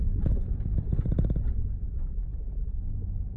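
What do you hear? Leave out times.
Off-road vehicle driving, a steady low engine and road rumble.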